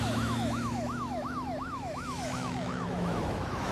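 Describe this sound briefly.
Police jeep's siren.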